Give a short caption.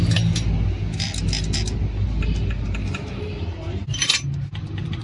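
Small metal parts clinking and tapping now and then as a diesel injection pump is reassembled by hand, over a steady low engine rumble.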